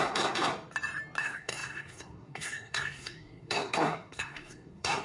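Steel spoon tapping and scraping on a small steel bowl and against the metal kadhai, a quick string of sharp metallic clinks, some with a short ring, as chopped coriander is knocked off into the curry.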